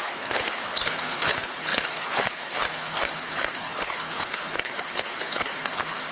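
Audience clapping together in time, a steady beat of a little over two claps a second, with a faint low steady tone coming in about half a second in.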